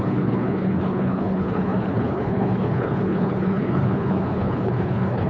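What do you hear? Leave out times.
Steady, loud mechanical drone: an unbroken noise with a low hum and a few steady tones underneath, from machinery running.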